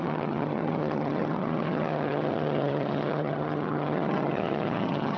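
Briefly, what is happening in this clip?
V8 engines of two NASCAR Grand National stock cars, a Dodge Charger and a Mercury, running flat out in a close race, a steady unbroken drone.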